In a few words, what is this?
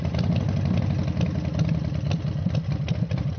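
motorcycle engine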